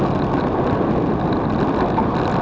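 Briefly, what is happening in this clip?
Steady, loud rush of wind over a bike-mounted action camera's microphone, with road noise, on a fast road-bike descent.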